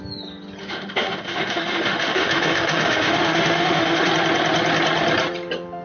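Black domestic sewing machine stitching a cotton mask strap: a fast, even clatter of stitches that starts about a second in, runs for about four seconds and stops sharply.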